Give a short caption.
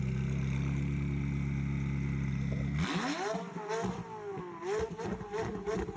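McLaren sports car's twin-turbo V8, heard at the exhaust, held at steady revs.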